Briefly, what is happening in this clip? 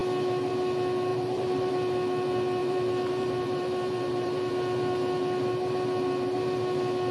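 Shop vacuum running steadily, its hose and wand drawing dust and debris out of an old truck seat's coil-spring frame.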